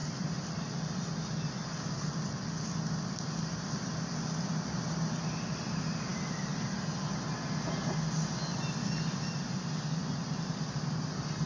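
Steady outdoor background noise: a low hum with a high hiss over it, and one sharp click about three seconds in.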